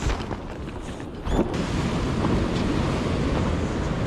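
Surf washing over a rocky sea ledge, with wind buffeting the microphone. A couple of short knocks come about half a second and one and a half seconds in.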